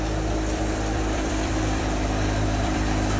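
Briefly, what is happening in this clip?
Tractor-driven multicrop thresher running under load.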